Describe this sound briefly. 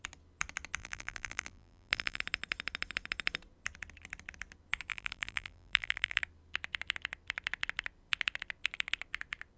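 Mechanical keyboard typing test: rapid, continuous keystrokes on a board fitted with Gateron Baby Kangaroo 2.0 switches.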